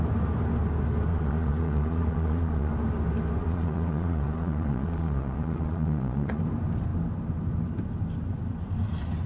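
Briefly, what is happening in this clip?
Taxi's cabin noise while driving on a highway.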